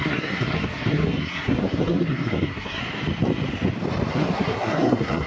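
Strong wind gusting and buffeting the microphone, over a steady jet-engine rush from an Airbus A320 taxiing at low thrust.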